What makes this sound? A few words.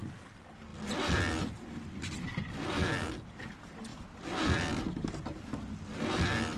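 boat oars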